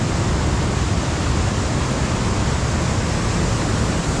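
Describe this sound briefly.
Waterfall rushing steadily and loudly, white water pouring down through a narrow rock gorge.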